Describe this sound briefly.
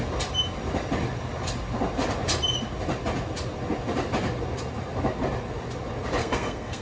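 ET127 series electric train running, heard at the coupling between two cars: a loud, steady low rumble of wheels on rail with many scattered clicks and knocks.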